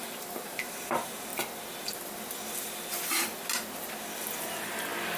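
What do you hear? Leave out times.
A knife and fingers handle raw tuna collar meat on a wooden cutting board, giving scattered wet squishes and soft clicks.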